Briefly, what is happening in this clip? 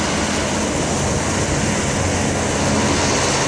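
Griffon 1200TD hovercraft running at speed: its pair of MAN diesel engines and variable-pitch propellers make a loud, steady drone with a low pitched hum, over a continuous rushing noise.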